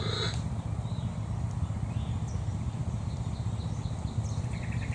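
Outdoor ambience: a steady low rumble, with a few faint, short bird chirps in the second half.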